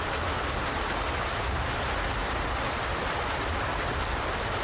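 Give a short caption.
Steady medium rain falling, an even hiss of many drops.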